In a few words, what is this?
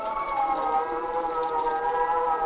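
siren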